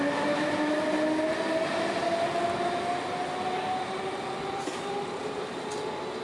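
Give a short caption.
SBB electric locomotive and its double-deck coaches moving through the station, with a motor whine climbing steadily in pitch as the train gathers speed.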